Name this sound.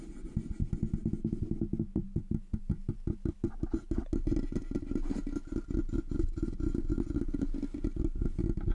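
microphone foam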